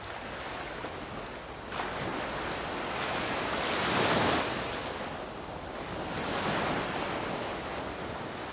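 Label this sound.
sea waves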